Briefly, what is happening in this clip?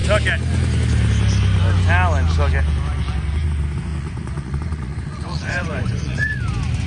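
A race vehicle's engine accelerating hard down a dirt track.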